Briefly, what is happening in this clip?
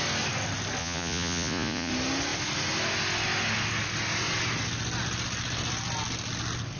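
Dodge pickup engine held at high revs, wheels spinning in heavy wet snow as the stuck truck is rocked to break free. A steady loud engine drone runs throughout.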